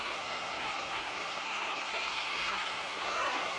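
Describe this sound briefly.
Pallet assembly at a nailing bench.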